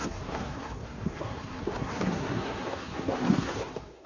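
Wind noise on the microphone over choppy sea, with waves splashing against a small drifting boat's hull; it drops away suddenly about four seconds in.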